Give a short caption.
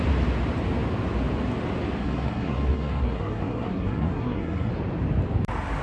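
A city transit bus's diesel engine running close by with a low rumble.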